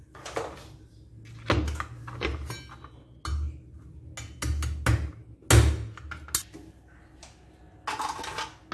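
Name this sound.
crab cleaning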